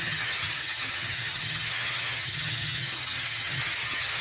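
Angle grinder grinding on steel square tubing, a steady hiss over the motor's hum.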